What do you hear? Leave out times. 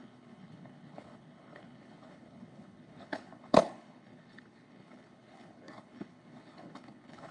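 Skateboard on asphalt: sharp clacks of the tail snapping down and the board landing during ollie attempts.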